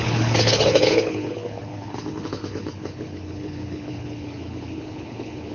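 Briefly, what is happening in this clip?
Dirt bikes riding past one after another on a gravel trail, each engine swelling as it nears and fading as it goes by, about four passes in all, with stones clattering under the tyres.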